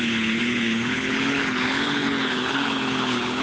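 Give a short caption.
Ford 8340 Pro Stock pulling tractor's turbocharged diesel engine running flat out under load down the track, its note wavering up and down as engine speed dips and recovers.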